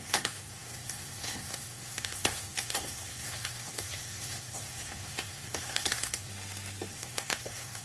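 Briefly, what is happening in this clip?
Eggplant slices frying in oil in a stainless steel pan.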